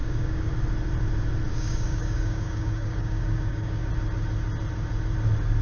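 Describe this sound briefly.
KiHa 110 series diesel railcar's underfloor diesel engine idling, a steady hum heard from inside the rear cab while the train stands still.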